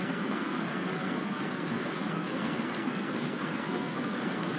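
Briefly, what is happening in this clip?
Recorded rain: a steady, even wash of water noise that does not change.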